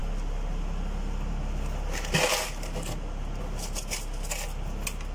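Light metallic clinks of valve springs and washers being handled and fitted onto a GMC V8 cylinder head, with a louder clatter about two and a half seconds in. A steady low hum runs underneath.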